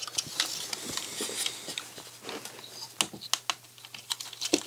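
Irregular light clicks and taps of hard plastic as the disassembled CD drive's tray and loading mechanism are handled and moved by hand.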